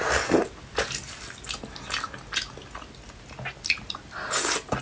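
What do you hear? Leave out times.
Close-miked eating sounds: wet slurps and sucking as a sheet of melted cheese and spicy noodles is drawn into the mouth.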